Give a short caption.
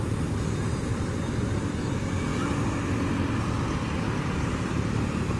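Steady outdoor background noise with a low rumble, like distant road traffic.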